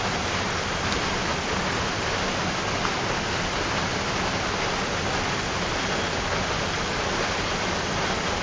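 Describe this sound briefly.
Steady rush of flowing water, such as a forest stream or waterfall.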